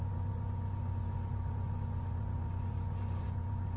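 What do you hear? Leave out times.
A steady low mechanical hum with a faint high tone held above it, unchanging throughout.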